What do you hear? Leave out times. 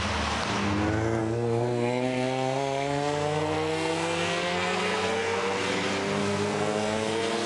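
Several trackday cars accelerating past one after another out of a corner, their engine notes rising in pitch as they pull away, over a constant hiss of tyre and wind noise.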